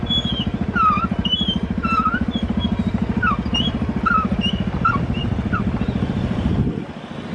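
Motor scooter engine running steadily at close range while riding, with a fast even pulse; the engine sound drops off about six and a half seconds in.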